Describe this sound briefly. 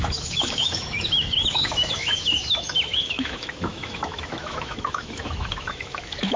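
Canoe paddle strokes in calm river water, trickling and dripping with each stroke.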